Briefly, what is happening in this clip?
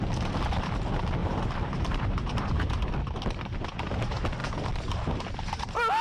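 Horse galloping on a dry dirt track, hoofbeats under heavy wind rumble on the rider's head-mounted camera microphone.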